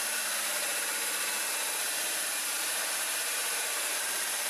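Makita 18-volt cordless drill turning a 2-inch hole saw through a wooden board: a steady, loud cutting whir of the saw teeth in the wood.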